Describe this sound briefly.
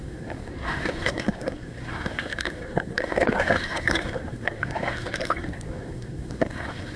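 River water splashing and sloshing as a person moves through it, with many irregular small splashes and sharp clicks.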